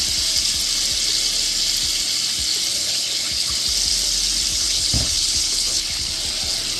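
Butter, white wine and caper sauce sizzling and bubbling steadily in a frying pan on the stove, with one light knock about four and a half seconds in.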